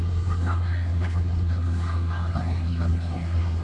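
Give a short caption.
Passers-by talking in snatches as they walk past, over a steady low mechanical hum like a running engine.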